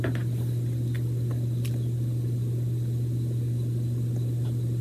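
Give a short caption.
Steady low hum of room background.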